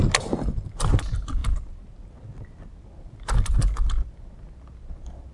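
Fishing rod and baitcasting reel clicking and knocking in quick runs of several clicks as an artificial lure is twitched and reeled in, three bursts with short quiet gaps between.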